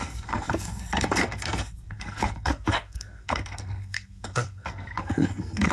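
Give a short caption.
Small craft supplies, such as alcohol ink bottles and a blending tool, being gathered up and put away on a table: irregular clicks, taps and rustles of paper.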